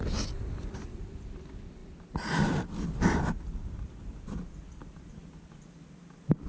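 A person breathes out hard twice, about a second apart, then a quick run of sharp clicks comes near the end.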